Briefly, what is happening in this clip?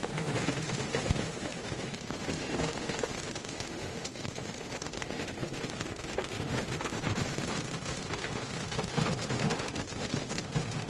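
Heavy storm rain hitting the car's roof and glass, heard from inside the car as a dense, steady spatter of drops.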